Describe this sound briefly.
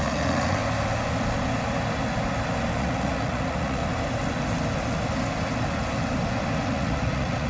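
Bizon Super Z056 combine's SW-400 six-cylinder diesel engine running steadily under load as the combine harvests corn.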